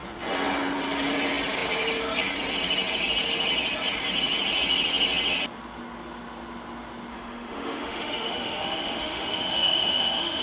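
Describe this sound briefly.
Scotchman SU-280 G horizontal band saw running and cutting metal stock, its blade giving a steady high whine over the motor.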